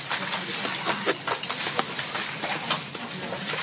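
A run of light, irregular clicks and taps, several a second, over faint background noise.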